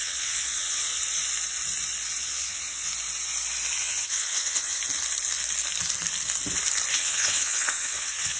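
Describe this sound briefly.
Chicken breasts sizzling steadily as they fry in olive oil in a ceramic nonstick frying pan, with a few soft knocks as a fork turns the pieces.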